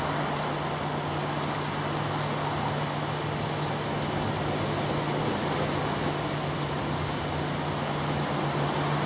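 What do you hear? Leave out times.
Steady low mechanical hum over a constant wash of noise, unchanging throughout.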